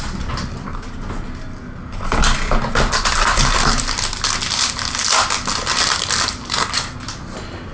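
Plastic shrink-wrap being torn and crinkled off a sealed box of trading cards: a quiet start, then from about two seconds in a fairly soft, irregular run of crackles and rips that lasts several seconds.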